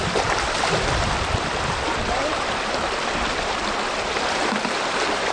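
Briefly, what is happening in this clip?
Fast, shallow river water rushing and churning steadily over a breached bank and around a person's legs.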